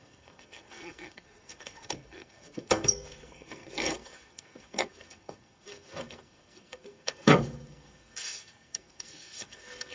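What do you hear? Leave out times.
Rubber exhaust hangers and the exhaust pipe of a 1999 Mazda 626 being worked by gloved hands: scattered knocks and thuds with rubbing and handling noise in between.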